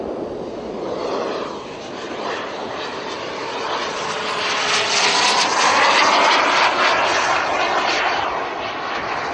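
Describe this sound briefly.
Turbine engines of radio-controlled model jets flying past overhead.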